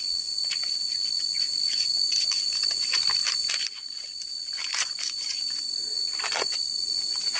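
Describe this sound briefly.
Dry leaves crackling and tearing as they are pulled off a durian's stem: a run of irregular sharp crackles. Under it, a steady high-pitched drone of insects.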